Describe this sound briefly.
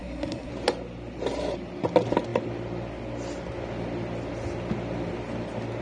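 Electric stand fan running with a steady hum.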